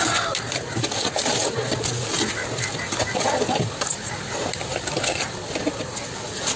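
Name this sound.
soil handling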